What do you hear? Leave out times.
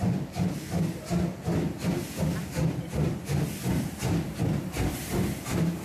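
Class 50 steam locomotive 50 3648 working hard as it pulls away.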